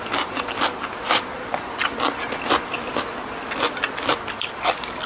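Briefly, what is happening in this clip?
Close-up chewing of raw radish: a run of crisp, irregular crunches in the mouth. A large fly buzzes around at times.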